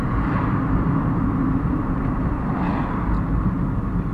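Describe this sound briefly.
Steady rumble of a car on the move, heard from inside the cabin: engine, tyre and wind noise.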